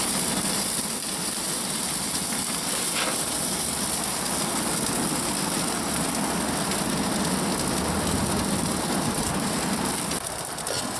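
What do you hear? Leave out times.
Chicken pieces and a vegetable kebab sizzling on the grates of a gas grill, a steady hiss throughout.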